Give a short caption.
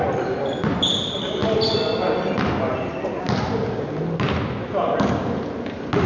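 A basketball bouncing on a hardwood gym floor during play, with repeated sharp bounces, high-pitched sneaker squeaks and players calling out. All of it echoes in a large, nearly empty gym.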